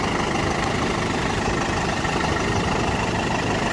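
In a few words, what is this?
diesel engine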